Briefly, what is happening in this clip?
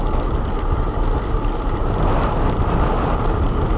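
Wind rushing over a bike-mounted camera's microphone, mixed with the rumble of bicycle tyres on pavement.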